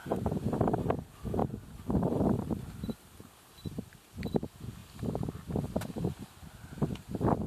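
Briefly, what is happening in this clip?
African elephant pulling and tearing up grass with its trunk while grazing: repeated short bursts of ripping and rustling at irregular intervals.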